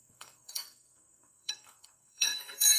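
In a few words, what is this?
wrench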